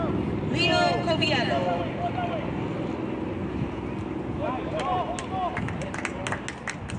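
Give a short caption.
Indistinct shouts and chatter from soccer players and onlookers at an outdoor match.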